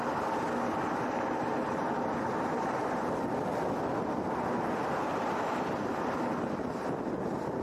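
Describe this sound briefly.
Steady tyre and wind noise of a car driving at highway speed, an even rushing sound with no breaks.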